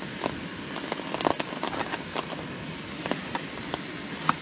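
Steady rain falling, an even hiss with scattered sharper drops ticking at irregular moments close by.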